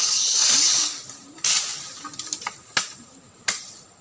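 High, steady insect buzzing that cuts off about a second in, then three sharp cracks of dry wood about a second apart, with a few lighter clicks between, as firewood is being cut and broken.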